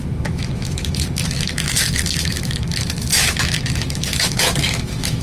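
Plastic wrapper of a football card pack being torn open and crinkled, in short scattered bursts with light clicks.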